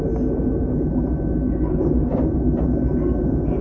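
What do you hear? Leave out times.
Ohmi Railway electric train running along the track, heard from the cab: a steady rumble with scattered sharp wheel clicks over rail joints and a thin steady high whine.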